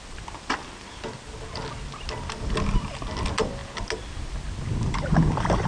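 Small hooked longnose gar splashing at the water's surface as it is reeled toward the boat. There are a few sharp clicks from the rod and reel, one about half a second in and two a little past the middle.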